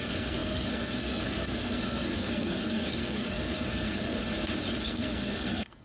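Water running steadily from a bathroom sink faucet into the basin, stopping abruptly about five and a half seconds in.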